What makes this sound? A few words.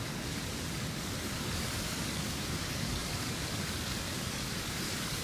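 ambient noise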